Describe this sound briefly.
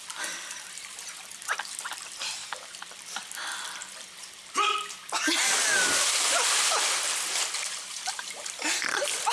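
Swimming-pool water splashing and lapping as a person swims, with scattered small splashes.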